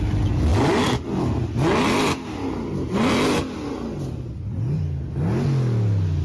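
Mercedes-Benz C-Class sedan engine free-revving in about five separate blips, each rising sharply and falling back. The first three blips are the loudest.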